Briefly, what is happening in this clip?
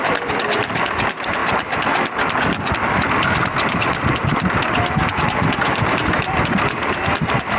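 Horse's hooves clip-clopping fast on a paved road as it trots pulling a two-wheeled tanga cart.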